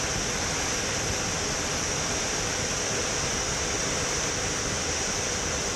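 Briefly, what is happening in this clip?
Steady rushing airflow noise on a microphone aboard the BAE Systems MAGMA unmanned aircraft in flight.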